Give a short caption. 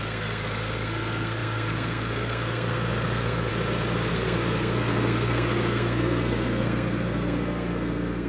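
Diesel engine of heavy construction equipment running steadily.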